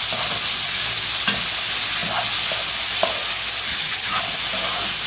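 Chickpeas, boiled potato and onion sizzling in oil in a frying pan, with a steady hiss, while a spatula stirs and scrapes them around the pan in short, irregular strokes.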